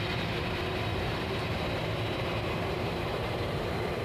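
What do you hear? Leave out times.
Jet engines of a twin-engine airliner taxiing at low thrust.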